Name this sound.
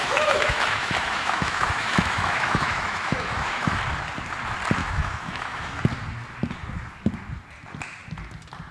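applause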